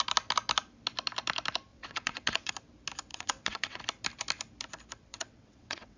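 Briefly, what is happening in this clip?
E-Yooso mechanical keyboard with red linear switches being typed on in quick runs of key clacks, with brief pauses between runs.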